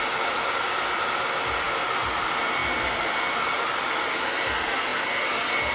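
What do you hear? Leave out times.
Small handheld hair dryer blowing steadily over a painted wooden sign to dry the fresh chalk paste, a rush of air with a steady high whine.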